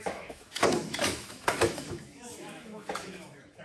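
Rattan swords striking shields and armour in a sparring exchange: about six sharp knocks, several in quick pairs in the first two seconds and a last one about three seconds in.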